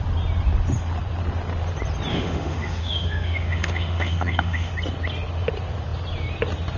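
Steady low outdoor rumble with a small bird chirping a quick run of short notes in the middle, and a few faint ticks.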